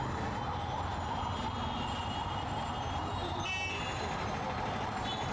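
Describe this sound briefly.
Busy street traffic: a steady din of engines and passing vehicles.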